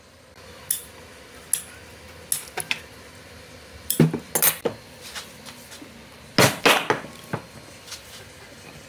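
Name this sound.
impact wrench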